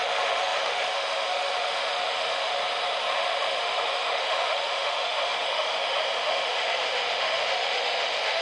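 Steady turbine hiss and whine from a Lionel PRR S2 turbine model's Legacy RailSounds sound system.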